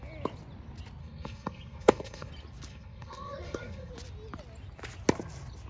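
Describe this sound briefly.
Tennis balls struck by racquets and bouncing on a hard court during a rally.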